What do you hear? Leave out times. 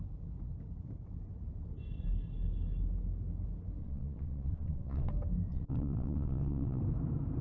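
Road and engine noise heard from inside a moving car.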